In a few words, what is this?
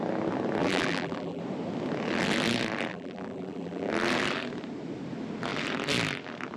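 kite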